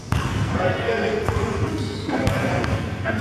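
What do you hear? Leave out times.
A basketball bouncing and being dribbled on an indoor gym floor, in repeated sharp knocks, under indistinct shouting and chatter from the players.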